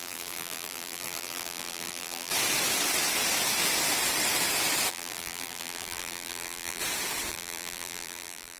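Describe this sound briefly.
A waterfall.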